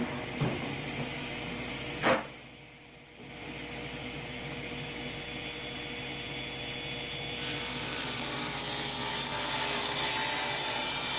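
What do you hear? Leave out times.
A table saw running and ripping plywood.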